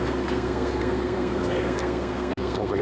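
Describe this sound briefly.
Steady mechanical hum with one constant tone, like a fan or air-conditioning unit, with a few faint ticks.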